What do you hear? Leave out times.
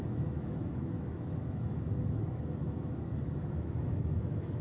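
Steady road and engine noise inside the cabin of a moving car, with muffled voices at times.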